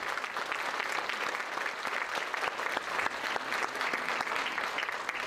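Audience and chorus applauding: dense, steady clapping from many people, which holds throughout.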